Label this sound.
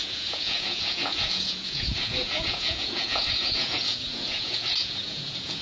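taps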